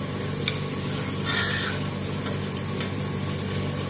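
Steady sizzle of food frying in a pot, over a steady low hum, with a few faint clicks.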